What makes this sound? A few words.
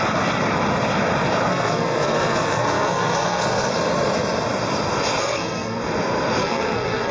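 jet airliner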